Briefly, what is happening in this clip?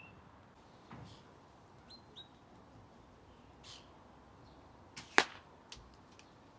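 Audio test of a silenced spring-powered SSG10 airsoft sniper rifle with a Stalker Scorpion piston: the firing is barely heard, and short sharp clicks mark the BBs striking the target.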